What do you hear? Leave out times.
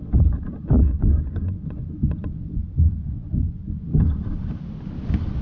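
Irregular knocks, scrapes and rustles of kayakers handling their boats and gear, over a low rumble of wind on the microphone.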